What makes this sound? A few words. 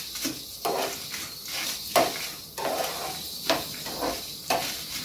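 frying pan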